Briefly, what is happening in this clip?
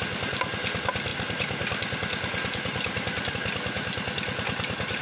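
Vertical band sawmill running steadily: a constant mechanical hum with a fast, even low pulsing and a hiss over it.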